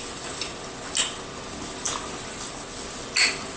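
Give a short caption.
A person chewing food with the mouth closed, giving irregular wet mouth clicks and smacks.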